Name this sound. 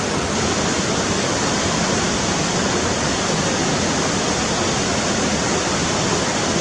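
rushing noise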